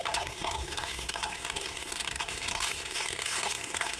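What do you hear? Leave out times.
Egg frying in oil in an aluminium mess tin over a gas canister stove, a steady crackling sizzle with many sharp clicks and scrapes from a utensil working at the egg, which is sticking to the pan.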